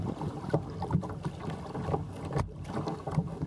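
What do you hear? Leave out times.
Water splashing and slapping against the hull of a moving sit-on-top kayak, with wind buffeting the microphone in uneven gusts.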